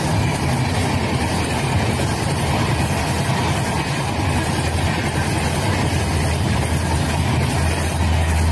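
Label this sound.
train horn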